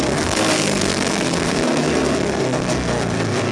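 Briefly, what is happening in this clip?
1999 Arctic Cat snowmobile's 700cc liquid-cooled two-stroke twin running.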